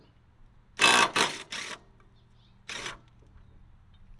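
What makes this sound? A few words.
impact driver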